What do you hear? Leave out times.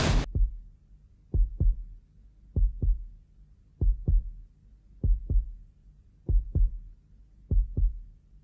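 A slow, steady heartbeat.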